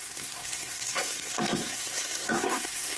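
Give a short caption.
Fried rice sizzling in a hot pan while a metal spoon scrapes and stirs it, several strokes across the pan.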